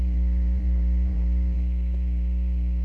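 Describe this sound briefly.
Steady electrical mains hum from the laptop running on its plugged-in charger: a low drone with a stack of higher buzzing overtones.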